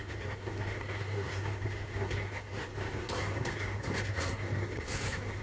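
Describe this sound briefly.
Mother cat purring steadily while nursing her kittens.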